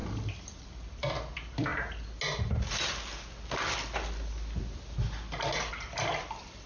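A watercolour brush dabbed and swished in a water pot and paint palette, with scattered small clicks and taps. A short rustle of plastic comes about midway, as brushes are taken from a tray.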